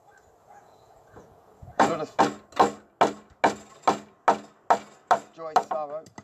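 Nine quick, evenly spaced chops of a hand-held blade into a wooden beam, a little over two a second, each a sharp knock with a short ring. The wood may well be oak.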